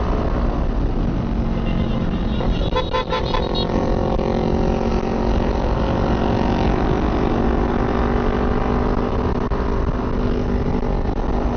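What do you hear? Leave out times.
Motorcycle engine running at a steady cruise, with wind noise buffeting the rider's microphone.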